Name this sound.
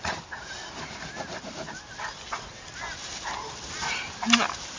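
dog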